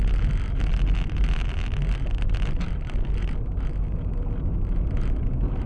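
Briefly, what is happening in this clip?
Loud, steady rumble of a moving car, with road and wind noise, recorded by a dashcam.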